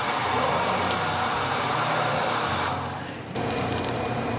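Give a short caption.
A countertop can-sealing machine seams an aluminium lid onto a plastic drink can.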